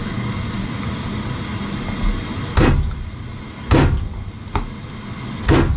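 Kitchen knife chopping down through a soft-shell turtle's joints onto a cutting board: three sharp knocks in the second half, about a second or two apart.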